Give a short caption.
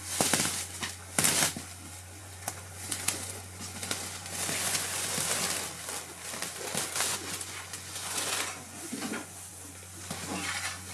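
Loose hay rustling and a pitchfork scraping over a stable floor as hay is moved by hand and fork.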